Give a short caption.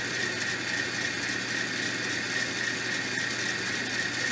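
Small electric lift motor of a CoasterDynamix model roller coaster running steadily with a constant whine as the chain hauls the train up the lift hill, with a fast, continuous clicking from the chain mechanism.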